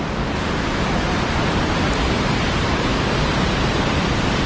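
Whitewater rapid: river water pouring over rocks and a ledge in a steady, loud rush that swells slightly in the first second, then holds level.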